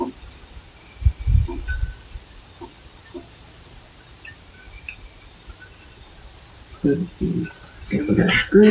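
A cricket chirping faintly and evenly, a little under twice a second, over a steady high tone. There is a dull knock about a second in and a few light clicks. A man's low voice mutters near the end and is the loudest sound.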